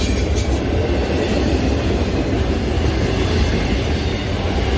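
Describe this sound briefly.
Autorack freight cars rolling past at speed, a steady loud rumble and clatter of steel wheels on the rails.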